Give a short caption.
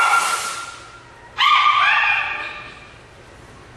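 A dog crying and yelping.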